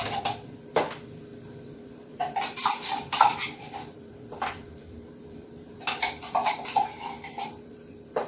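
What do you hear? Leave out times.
Metal kitchen utensils clicking and clinking against cans and a plastic container, in quick bunches of clicks with short pauses between them.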